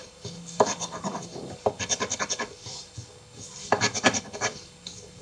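Krzyżówka XXL scratch-off lottery card being scratched with a small round scraper: three short bursts of quick rubbing strokes with pauses between.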